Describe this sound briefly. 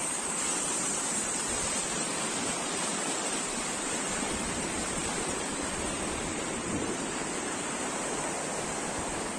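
River water rushing over rocks in white-water rapids: a steady, unbroken rush.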